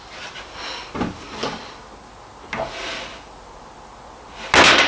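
Long parallel-jaw bar clamps being worked loose from a glued-up wood lamination: a few soft knocks and scrapes of wood and metal, then one much louder clack about half a second long near the end.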